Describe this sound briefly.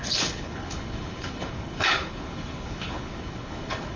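Scattered sharp clicks and light knocks of metal bicycle parts being handled as the front wheel and its quick-release skewer are fitted to the fork.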